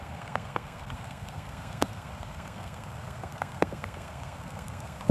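Steady outdoor hiss with a few scattered sharp ticks through it.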